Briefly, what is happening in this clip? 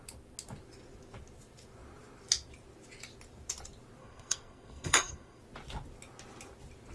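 Scattered light clicks and taps of small plastic and metal modelling tools and parts being handled and set down on a cutting mat.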